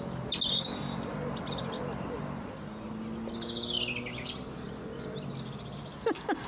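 Small songbirds chirping and trilling, including a falling trill midway, with a few short, louder sharp sounds just before the end.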